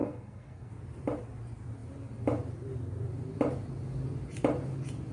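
Hairdressing scissors snipping through sections of hair, six sharp crisp snips about a second apart, over a steady low hum.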